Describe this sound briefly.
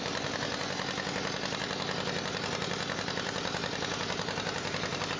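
John Deere two-cylinder tractor engine working under load as it drags a concrete-block weight sled, its exhaust popping in a steady, rapid beat.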